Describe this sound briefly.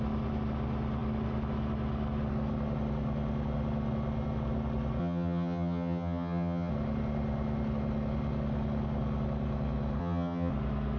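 Light aircraft's engine and propeller running steadily in cruise, heard from inside the cockpit: a constant, unchanging drone.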